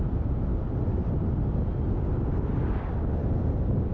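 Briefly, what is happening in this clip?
Steady wind buffeting on the microphone over the rumble of a vehicle moving along an open road.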